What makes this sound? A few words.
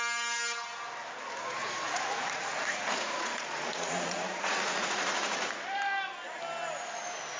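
air horn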